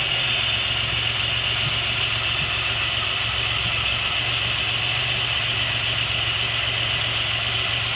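1990 Chevrolet Beretta's 3.1-litre V6 idling steadily with a very rough idle, with a steady high hiss over it. The rough idle comes from a vacuum leak, later traced to a bad intake manifold gasket.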